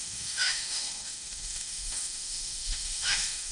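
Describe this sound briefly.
Ground chuck burger patties sizzling in olive oil on a hot griddle, a steady hiss.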